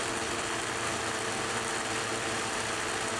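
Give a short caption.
Qooca battery-powered portable blender running steadily, its motor and blade whirring through a smoothie with an even hum, not unpleasantly loud.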